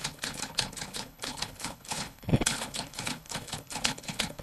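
Typewriter keys clacking in a quick, irregular run of several strikes a second, with a brief pause about halfway through and a sharper strike just after it.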